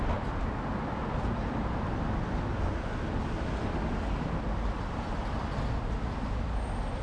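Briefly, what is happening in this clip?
Steady city road traffic: cars and buses passing, a continuous low rumble.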